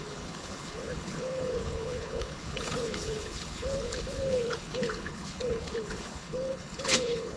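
A bird calling over and over in short, low, cooing notes, some rising and some falling slightly. About six and a half seconds in, a brief sharp noise cuts across it.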